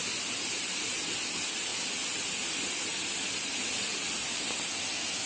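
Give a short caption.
Small waterfall pouring onto rocks.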